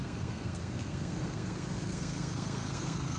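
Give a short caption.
A motor vehicle's engine running steadily, a low hum with a bed of traffic noise.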